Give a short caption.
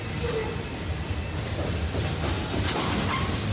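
Freight cars of a long train rolling past: a continuous rumble of steel wheels on rail with clickety-clack over the rail joints.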